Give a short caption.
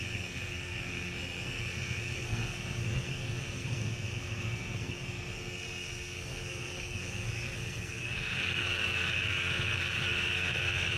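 Small speedboat's 40 hp outboard motor running steadily at speed, with the rush of wind and water spray past the hull.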